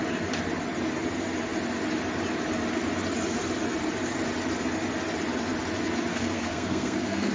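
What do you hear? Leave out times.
Onions and capsicum frying in oil in a steel wok, a steady sizzle with fine crackle, over a steady low hum.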